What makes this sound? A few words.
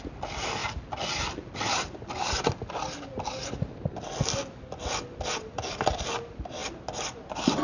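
sandpaper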